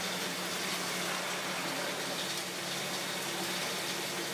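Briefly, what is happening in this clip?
Plastic crusher (granulator) running steadily, grinding plastic pipes fed down its chute into granules: a continuous mechanical din with a constant low hum underneath.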